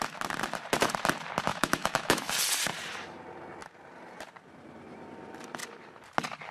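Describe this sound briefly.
A heavy vehicle's engine running steadily.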